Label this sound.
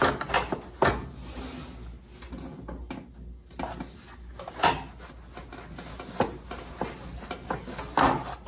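hand tools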